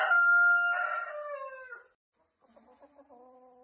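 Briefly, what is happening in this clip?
A chicken clucking softly.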